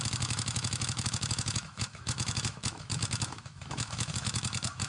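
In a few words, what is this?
paintball marker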